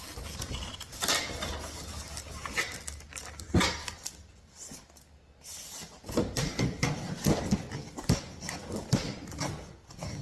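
A cloth rubbing over a plastic tail light lens as it is wiped dry of water, with scattered clicks and knocks from handling the lens. The rubbing gets busier and the knocks sharper in the second half.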